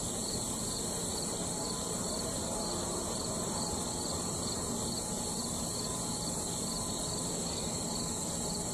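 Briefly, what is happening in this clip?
Distant outdoor tornado warning sirens sounding during a test, faint, over a steady high-pitched drone of insects.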